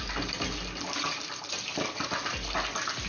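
Whole fish deep-frying in a pot of hot oil, sizzling and crackling, as a slotted spoon lifts it out now that it is done.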